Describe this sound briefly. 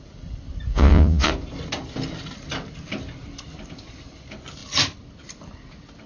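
Scattered sharp cracks and knocks of firewood being handled and pushed into a small wood-burning stove's firebox.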